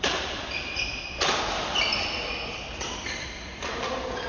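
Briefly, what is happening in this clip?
Badminton rallies: sharp cracks of rackets striking the shuttlecock.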